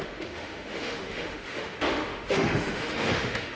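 Rustling and thumps from a large, heavy shopping bag as it is carried and handled, louder about one and a half seconds in.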